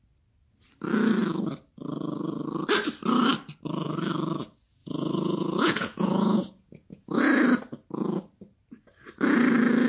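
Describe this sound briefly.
Yorkshire terrier growling in play while tugging at a plush toy.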